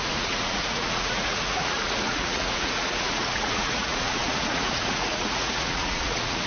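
River water rushing steadily below an erosion-control dam, an even, unbroken roar of flowing water.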